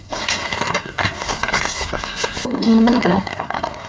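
Newspaper rustling and crinkling as it is pressed and rubbed by hand over a paint-coated mesh on a canvas, in a quick run of irregular crackles.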